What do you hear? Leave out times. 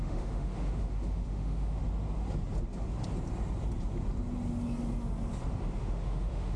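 A truck's engine running steadily while the truck drives along a city street, heard from inside the cab, with a low rumble and road noise.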